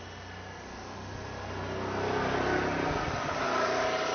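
Small electric E-sky Honey Bee RC helicopter flying, its motor and rotor whine growing steadily louder as it comes low toward the microphone.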